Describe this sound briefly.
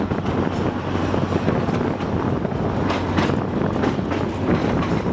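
TU4 narrow-gauge diesel locomotive under way, heard from inside its cab: a steady engine drone with the wheels clicking over rail joints.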